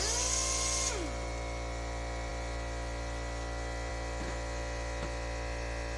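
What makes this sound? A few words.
air compressor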